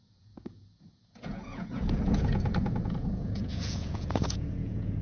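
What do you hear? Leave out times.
Nissan NV350 Urvan's engine being started with the key.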